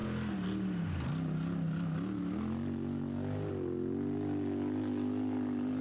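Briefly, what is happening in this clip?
Sport UTV engine revving hard on a steep hill climb, its pitch repeatedly surging and dropping with bursts of throttle.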